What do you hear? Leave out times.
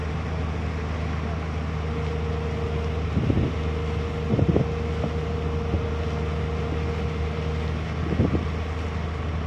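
Steady low drone of a Watermaster amphibious dredger's engine running.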